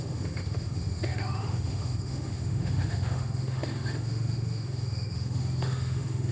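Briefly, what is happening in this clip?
Crickets chirping in a fast, even pulse, over a steady low hum.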